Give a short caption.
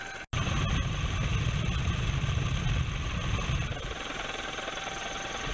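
Helicopter cabin noise with the side door open: the engine and rotor run steadily with a high, even whine.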